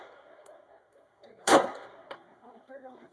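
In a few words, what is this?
pistol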